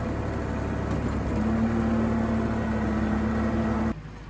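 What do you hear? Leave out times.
John Deere 2210 compact tractor's three-cylinder diesel engine running steadily while pushing snow with a front plow, with a few sharp clicks.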